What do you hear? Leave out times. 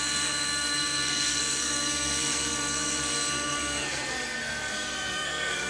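Radio-control model helicopter's motor and rotors running with a steady, high-pitched whine.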